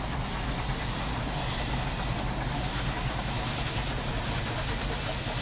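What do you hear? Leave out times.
Union Pacific steam special led by Big Boy 4014 working past at the summit: a steady, dense rush of locomotive exhaust and running noise, with a constant low hum underneath.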